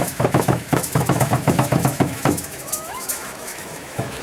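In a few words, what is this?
drum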